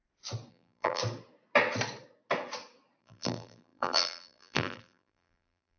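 Kitchen knife rough-chopping kale on a cutting board: about ten quick chops, each a short knock with a dull thud, in uneven pairs over some four seconds, stopping about four and a half seconds in.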